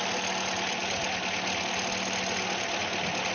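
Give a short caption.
1965 Plymouth Barracuda's 273 cubic-inch Commando V8 starting.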